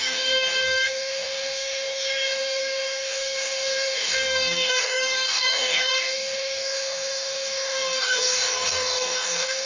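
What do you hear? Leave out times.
Dremel flex-shaft rotary tool running steadily, its burr grinding into the wood with a high whine that dips slightly in pitch now and then as it bites, over a gritty rasping hiss.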